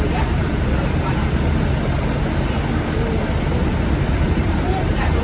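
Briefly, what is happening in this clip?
Steady low rumble of a city bus's engine and tyres, heard from inside the moving bus, with indistinct passenger voices in the background.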